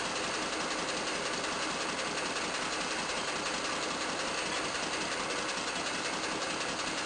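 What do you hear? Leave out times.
Antique Fairbanks Morse throttle-governed single-cylinder stationary engine running with a rapid, steady beat, loaded by a wooden prony brake clamped on its flywheel.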